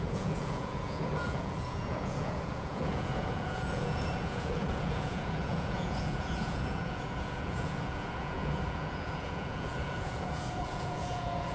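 SMRT C751B metro train heard from inside the carriage while it runs between stations: a steady loud rumble of wheels on rail. Faint higher steady tones join in from about nine and a half seconds in.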